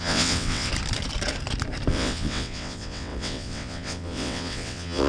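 Crinkly rustling and handling noise, with scattered small ticks and a brief louder rustle near the end.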